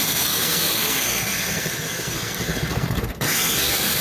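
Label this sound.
blender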